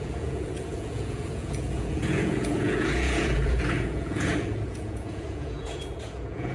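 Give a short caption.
Steady low rumble of road traffic.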